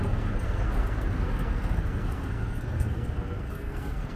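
Steady low rumble of city street ambience, mostly traffic noise.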